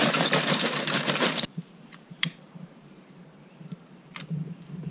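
Lump charcoal clattering as it is poured into a ceramic kamado grill, a dense rattle of many small clicks that cuts off abruptly after about a second and a half. A few faint isolated clicks follow.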